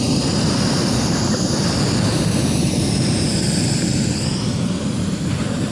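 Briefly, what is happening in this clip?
Distant airplane droning steadily overhead.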